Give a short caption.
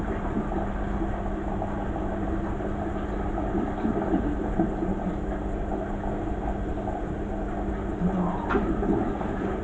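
Beko front-loading washing machine running mid-cycle.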